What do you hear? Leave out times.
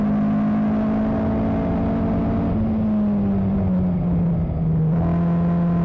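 Coventry Climax FWA four-cylinder racing engine of an Elva MkIV, very loud from the cockpit at racing speed. It holds long pulls at high revs with the pitch slowly climbing.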